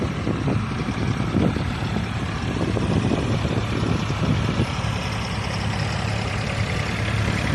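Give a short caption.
Eicher tractor's three-cylinder diesel engine running steadily under load, pulling an 8-foot land-leveller scraper filled with soil.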